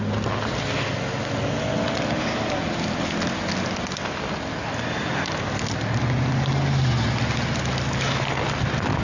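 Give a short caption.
Street traffic: cars passing on the road, their engines swelling and fading.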